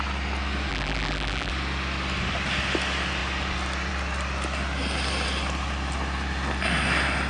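Steady low motor rumble, with soft scraping as a plastic spoon stirs a small amount of liquid in a paper bowl, a little louder about three seconds in and again near the end.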